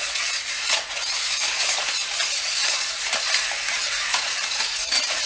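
Black Series MMA Cage Fighters remote-control toy fighters running: the battery motors in their bases whir steadily as the figures spin, with frequent plastic clicks and clacks as the arms and legs strike each other.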